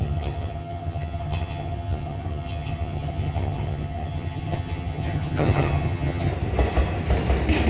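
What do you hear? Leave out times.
Level-crossing warning bell dinging steadily.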